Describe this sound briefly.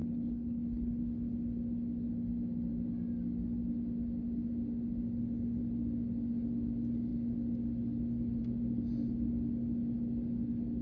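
Airbus A320neo cabin noise heard from a window seat while the jet moves on the ground: a steady hum from the engines and cabin air system.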